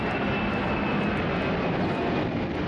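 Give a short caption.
A jet plane passing overhead.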